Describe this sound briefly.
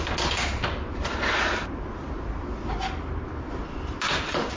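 Kitchen handling sounds.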